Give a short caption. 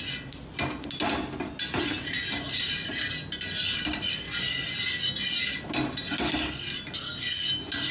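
A silicone spatula spreading oil over a hot iron dosa tawa: steady scraping and swishing across the pan surface, with scattered sharp knocks and clicks as it strikes the pan.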